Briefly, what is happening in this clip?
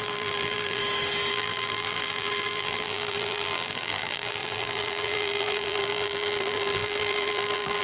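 Shark cordless handheld vacuum switching on.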